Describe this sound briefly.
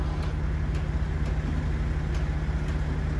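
Heavy diesel truck engine running steadily at a constant speed, a deep, even drone.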